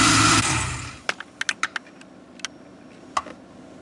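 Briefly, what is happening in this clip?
Simulated engine sound from the XLR8 car-sound phone app: revs falling away.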